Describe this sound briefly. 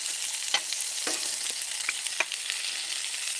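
Food sizzling steadily in a frying pan on a gas burner, with about five sharp clinks and knocks as a wooden pestle works mashed potatoes through a steel conical strainer.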